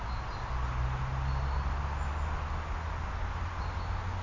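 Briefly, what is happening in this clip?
Woodland ambience.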